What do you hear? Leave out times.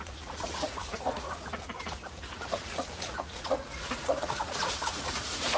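A small mixed flock of chickens, naked-neck birds among them, clucking in short scattered calls throughout.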